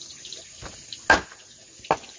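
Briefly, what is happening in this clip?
Water trickling faintly.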